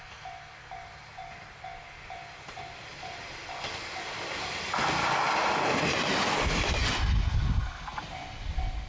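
A single-car diesel railcar approaches and passes close by, its engine and wheels building to a loud pass with clacks over the rail joints and a heavy low rumble about halfway through. A level-crossing bell rings about three times a second before the train arrives and is heard again as it moves away.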